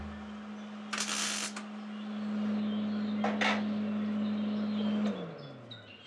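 Hobart MIG welder laying a weld on thin sheet metal: a steady hum under a crackling hiss, with a brighter flare of hiss about a second in. About five seconds in the arc stops and the hum slides down in pitch and fades.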